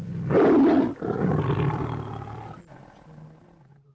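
A loud animal roar in two parts: the first and loudest about half a second in, a brief break just after one second, then a second, longer roar that fades out by about three and a half seconds.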